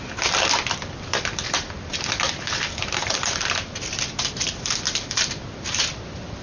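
Small plastic bags of diamond-painting drills crinkling as they are handled, in short, irregular rustles.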